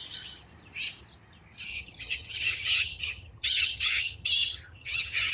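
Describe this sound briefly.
A flock of feral parrots calling loudly from a tree: a racket of high, harsh calls in repeated bouts with short lulls between them.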